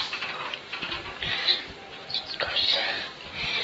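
A child whispering close to the microphone in short breathy bursts, with scattered clicks and rustles from the phone being handled.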